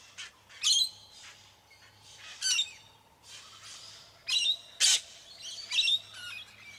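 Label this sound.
cow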